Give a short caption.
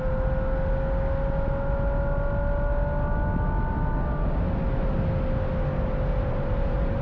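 Ferrari GTC4Lusso's V12 through a Capristo aftermarket exhaust, pulling in gear with its note rising slowly and steadily.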